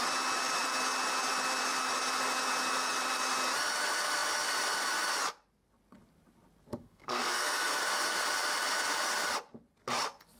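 Power drill with a fine wood bit running in bursts, boring shallow holes into wood around the stub of a broken screw to free it. It runs for about five and a half seconds, its whine stepping up slightly about four seconds in, stops, runs again for about two seconds, then gives a short burst near the end.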